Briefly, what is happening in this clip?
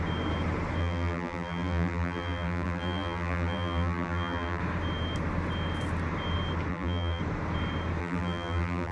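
A construction machine's reversing alarm beeping at an even pace on one high tone, over the steady drone of heavy diesel machinery running.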